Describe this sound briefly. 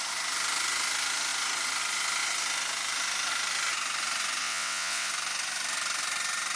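Small walk-behind corn harvester's engine running loud and steady as the machine cuts and picks its way through corn stalks, a rhythmic mechanical clatter.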